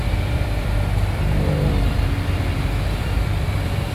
Sec., Xi’an St., Beitou Dist., Taipei City - Construction noise